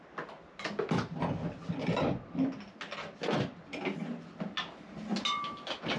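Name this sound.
knocking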